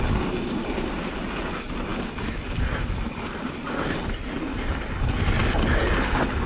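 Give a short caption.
Pivot Firebird enduro mountain bike descending a dirt singletrack: knobby Continental Kryptotal tyres rolling over dirt and roots, with the frame, chain and suspension rattling and knocking over bumps. The noise swells and eases with speed and terrain, with frequent sharp knocks throughout.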